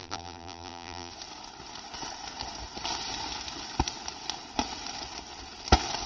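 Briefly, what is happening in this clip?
Chicken sizzling on a grill grate over wood charcoal: a steady hiss with scattered sharp crackles and pops.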